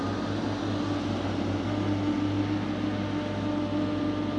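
Diesel engines of a tracked dangle-head log processor and a wheeled grapple machine running under load, a steady low hum with faint steady whining tones above it.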